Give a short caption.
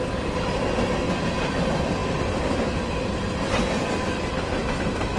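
Covered hopper cars of a freight train rolling past at a steady speed: a continuous rumble and clatter of steel wheels on the rails and joints, with a thin steady squeal from the wheels running through it.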